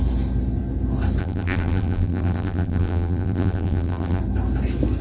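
Wooden spoon stirring a thick blended chile sauce in an enamelled pot: soft, irregular swishing with faint small ticks, over a steady low hum.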